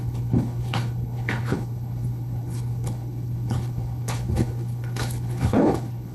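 Cardboard product boxes being handled: a series of knocks and taps, with the loudest thump about five and a half seconds in, over a steady low hum.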